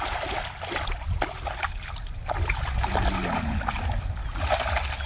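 Bare feet wading through shallow muddy water, sloshing and splashing in irregular steps, getting louder near the end.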